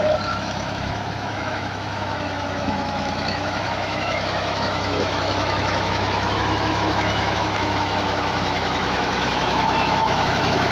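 Fiat 480 tractor's three-cylinder diesel engine running steadily, growing slowly louder.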